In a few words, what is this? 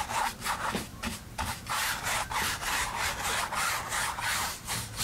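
paintbrush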